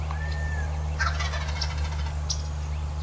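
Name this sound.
turkey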